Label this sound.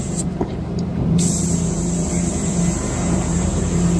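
airbrush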